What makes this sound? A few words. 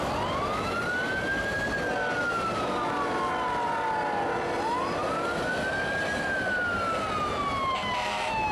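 siren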